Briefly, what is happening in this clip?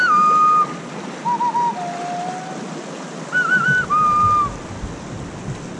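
A person whistling a slow tune: held notes that step up and down, a few opening with quick warbles, over a steady hiss of moving water.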